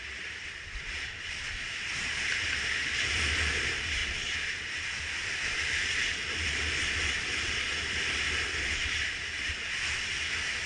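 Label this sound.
skiing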